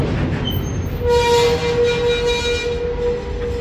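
Double-stack container freight train rolling past, its wheels and cars rumbling on the rails. From about a second in, a steady high tone sounds over the rumble.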